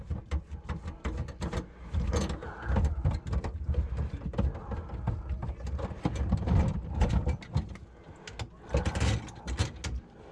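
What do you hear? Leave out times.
Irregular knocks, clicks and clatter from hands working on the drain pipes under a clogged kitchen sink, with water running into a bucket below.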